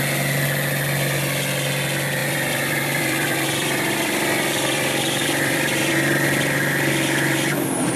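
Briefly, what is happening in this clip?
Farm stock International tractor's diesel engine running hard while pulling a weight sled, its pitch slowly sagging as the sled loads it down.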